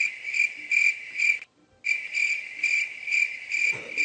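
Cricket chirping, a high chirp repeating evenly about twice a second, the stock 'crickets' sound for an awkward silence. It drops out for a moment about halfway through, then carries on as before.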